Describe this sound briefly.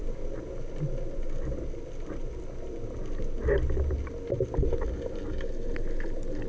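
Muffled underwater sound through a waterproof camera housing.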